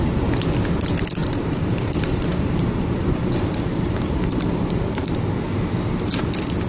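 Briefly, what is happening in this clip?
Thin clear plastic bag crinkling faintly as fingers work it around a lens, in scattered small crackles with a few clusters, over a low steady room hum.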